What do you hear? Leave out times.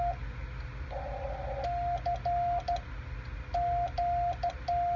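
Morse code sidetone from a transceiver: a steady tone of about 700 Hz keyed on and off in dits and dahs by hand on a Lionel J-38 straight key, sending the CQ call in repeated groups with pauses between them. Faint clicks come with the keying.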